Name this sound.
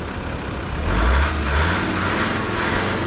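diesel engine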